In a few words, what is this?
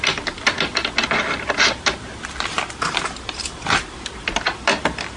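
furniture assembly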